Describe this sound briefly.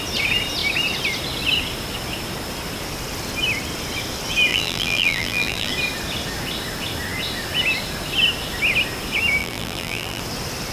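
Small birds chirping and twittering in a continuous scatter of short high calls, over a faint steady high-pitched whine.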